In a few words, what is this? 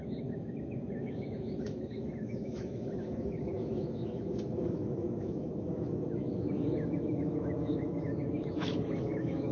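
bird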